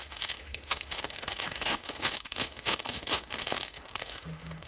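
Foil wrapper of a Pokémon trading card booster pack crinkling and tearing as it is ripped open by hand, a dense run of crackles that thins out near the end.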